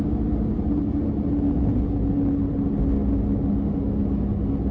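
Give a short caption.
Suzuki Alto Van (HA36V) kei van's 660 cc three-cylinder engine droning steadily at expressway cruising speed, mixed with tyre and road noise, heard from inside the cabin.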